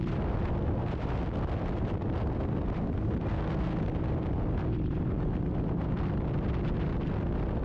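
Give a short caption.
Harley-Davidson V-Rod's liquid-cooled V-twin running at a steady cruising speed, mixed with strong wind rushing over the microphone.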